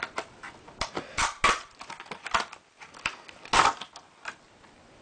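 Clear plastic packaging crinkling and crackling as it is pulled open by hand, a run of irregular sharp crackles, the loudest about a second and a half and three and a half seconds in.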